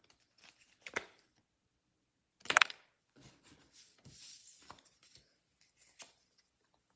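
Pokémon trading cards being handled: stiff card stock slid and flicked through the hands, a few sharp clicks with the loudest about two and a half seconds in, and a short sliding hiss a little later.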